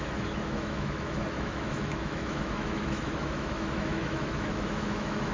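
Idling diesel engine of a standing passenger train: a steady low drone with a constant hum over a rumble.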